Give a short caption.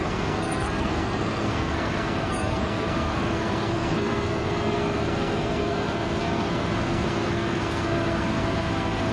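Roll-off truck's diesel engine running steadily under load to drive its hydraulic hoist as a steel dumpster is pulled up onto the truck.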